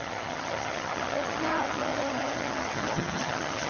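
Creek water flowing steadily over rapids, with a faint distant voice in the middle and a soft bump about three seconds in.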